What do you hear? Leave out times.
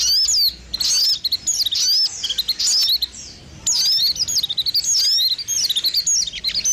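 Loud, rapid chirping and twittering of many small songbirds, a bird-lure recording of mixed songbird chatter.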